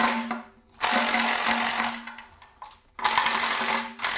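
Cordless ratchet running in three short bursts, each about a second long, as it spins out 10 mm oil pan bolts, its motor whirring with a steady tone.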